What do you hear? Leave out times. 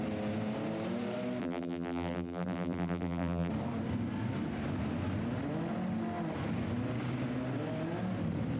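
Several demolition derby cars and minivans revving their engines at once. The engine pitches climb and fall again and again, overlapping throughout.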